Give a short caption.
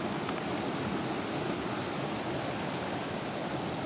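Steady rush of a fast whitewater river running over boulders.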